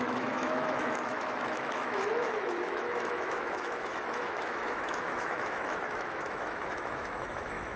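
A crowd of people applauding, steady dense clapping that eases slightly toward the end.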